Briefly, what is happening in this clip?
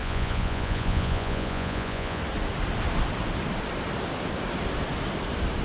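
Steady wash of small waves breaking and running up a flat sandy beach, with wind rumbling on the microphone.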